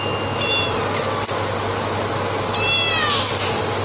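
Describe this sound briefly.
Tabby cat meowing.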